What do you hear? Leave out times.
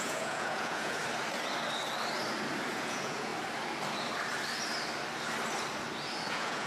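Electric 2WD RC buggies racing on an indoor dirt track: high motor whines rising and falling as the cars speed up and slow down, over a steady noise, with a few sharp knocks.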